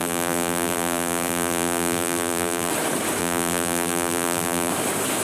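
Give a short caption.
Match-factory machinery handling wooden match splints, running with a steady, dense mechanical clatter and hiss.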